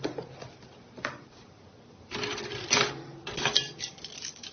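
Kitchen handling noise: a few light clicks, then a denser clatter about halfway through as a plastic food container's lid is opened and a ring of metal measuring spoons rattles.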